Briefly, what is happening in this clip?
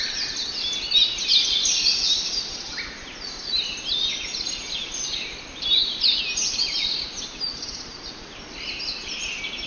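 A dense chorus of many small birds chirping, with quick overlapping downward-sweeping calls throughout, over a steady outdoor hiss.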